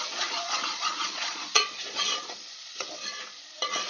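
A spoon scraping and clacking against a pan as fried onion, ginger-garlic paste and ground spices are stirred, with a sizzling hiss under it. The stirring and sizzle ease off about two and a half seconds in.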